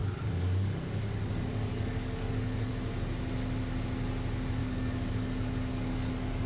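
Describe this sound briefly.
1988 Dodge Ram's 3.9-litre V6 idling steadily on one of its first runs after being reinstalled.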